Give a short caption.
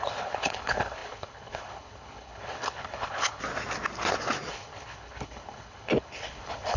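Cardboard packaging being handled and opened: a sleeve slid off a small box and a flap lifted, with scraping rustles and scattered sharp clicks and taps.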